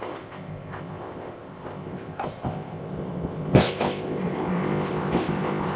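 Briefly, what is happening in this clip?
A Meitetsu 2000-series μSKY electric train runs through the station.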